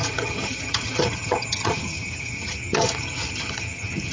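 Scattered light clicks and knocks from kitchen handling, with one sharper knock about three seconds in.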